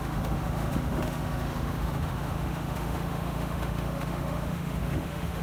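Motorcycle engine running at a steady pitch, with a steady hiss over it.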